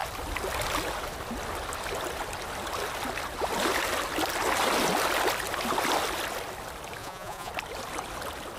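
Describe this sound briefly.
Water lapping, with wind.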